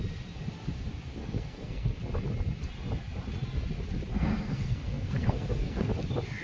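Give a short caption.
Wind buffeting the microphone: a low, gusting rumble that rises and falls.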